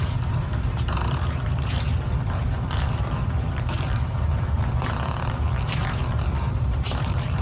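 A cat pawing through a table-tennis net at a ping-pong ball on the tabletop: soft scrapes and rolling sounds about once a second, over a steady low rumble.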